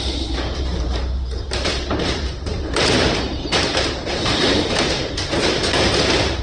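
Rustling and light clicks and knocks of things being handled, busier from a sharp click about three seconds in, over a steady low hum.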